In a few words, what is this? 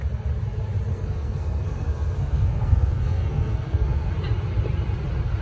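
vehicle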